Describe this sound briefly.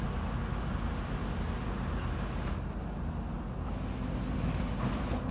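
Steady low engine rumble of heavy machinery running at a demolition site, with no sudden impacts.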